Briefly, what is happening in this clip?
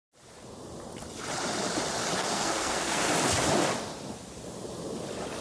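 Ocean surf washing on a beach.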